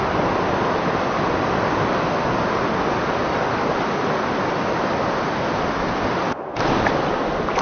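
Steady rush of a shallow, rocky mountain trout stream, heard close with the microphone at the water's surface. The sound breaks off for a moment about six and a half seconds in, followed by a couple of faint ticks of splashing water.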